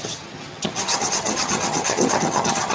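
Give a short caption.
A copper coin scraping the coating off a scratch-off lottery ticket: rapid rasping strokes in long runs, broken by a few short pauses.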